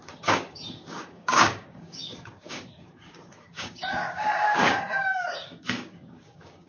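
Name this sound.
shovel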